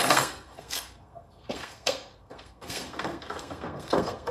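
Irregular knocks and clatters of car parts being handled and moved. The loudest clatter comes right at the start, with smaller knocks about once a second after it.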